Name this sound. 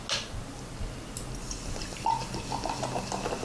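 clicks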